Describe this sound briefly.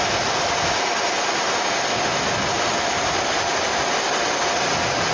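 Steady rush of airflow and engine noise inside the flight deck of a Boeing 737 MAX on short final approach, with a faint steady hum running through it.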